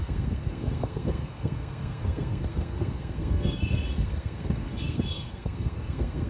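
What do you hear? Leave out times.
Continuous low rumbling background noise.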